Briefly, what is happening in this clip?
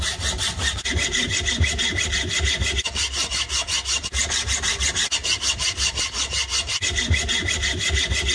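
Hand hacksaw cutting through a steel bar clamped in a bench vise.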